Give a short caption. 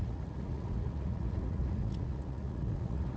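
Steady low rumble of a car driving slowly on a paved road, heard inside the cabin: tyre and engine noise.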